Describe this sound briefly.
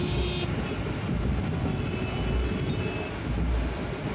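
Low, steady rumble heard inside a car's cabin.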